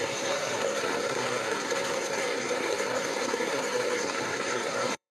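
Craftsman Commercial metal lathe running steadily, its motor and gear train giving a constant machine whine. The sound cuts off abruptly near the end.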